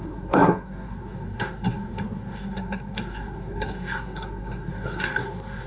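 A single sharp glass knock about half a second in. It is followed by faint squelches and small clicks as wet hands stretch and fold a sticky, high-hydration focaccia dough in a glass baking dish.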